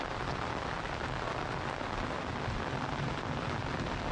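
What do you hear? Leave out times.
Heavy rain falling steadily, a dense, even hiss of downpour that does not let up.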